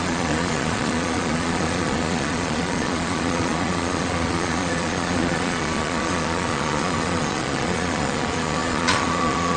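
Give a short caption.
Industrial horizontal hydraulic baler for shredded paper running: a steady machine hum with several steady tones from its hydraulic power unit.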